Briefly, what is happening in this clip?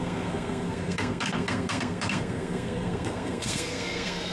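Steady low hum inside a moving M7 commuter railcar's restroom.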